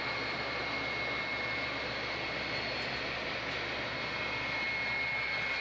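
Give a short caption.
Sandstorm wind heard from inside a truck cab.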